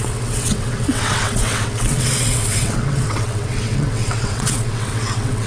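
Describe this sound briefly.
Puppies tugging and chewing on a rope toy on a rug: irregular scuffling and rustling with a few sharp clicks, over a steady low hum.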